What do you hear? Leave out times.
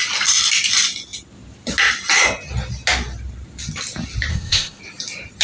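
Scuffling and rustling as a hand plays with a kitten on a cloth: irregular short scrapes and taps.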